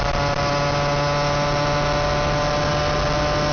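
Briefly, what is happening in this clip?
Moped engine running steadily under way.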